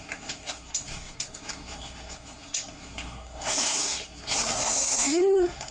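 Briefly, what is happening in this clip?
Eating at a table.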